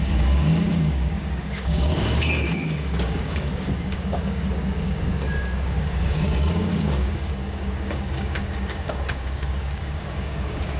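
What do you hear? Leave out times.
Jeep Wrangler YJ's engine pulling under load as it crawls over boulders, its steady low drone rising in several swells of revving.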